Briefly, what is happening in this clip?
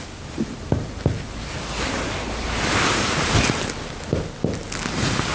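Chest percussion: a finger tapping on a finger laid flat on a man's bare chest wall, two quick taps at each spot.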